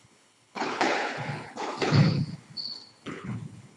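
Squash rally: sharp cracks of the ball being struck and hitting the court walls, with low thuds and two brief high shoe squeaks on the court floor in the middle.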